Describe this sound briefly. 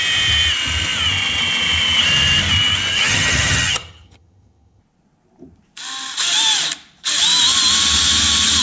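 Cordless drill boring a pilot hole into a small softwood block.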